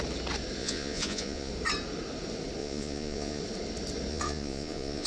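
Butane camping gas burner running under a pot of water at the boil: a steady low rush, with a few light clicks over it.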